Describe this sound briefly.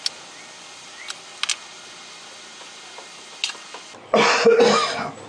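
A few faint clicks of small hand tools.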